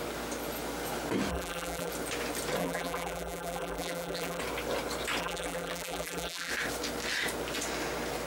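A roll of fiberglass casting tape being squeezed in and over a bucket of water, giving short wet squelches and drips, most of them in the second half. One sharp knock about a second in is the loudest sound.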